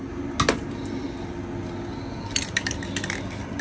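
A few light clicks and taps, then a quick flurry of small clicks near the end, over a steady low background hum.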